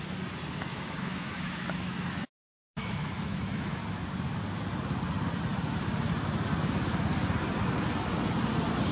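Steady motor-vehicle engine and road-traffic noise, a low hum under a rushing haze, growing slowly louder toward the end, with a brief dropout about two and a half seconds in.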